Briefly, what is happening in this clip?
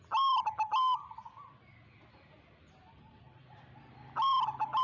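Zebra doves (perkutut) cooing.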